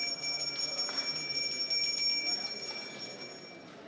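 Brass puja hand bell rung steadily during worship, its ringing stopping shortly before the end, with faint voices behind.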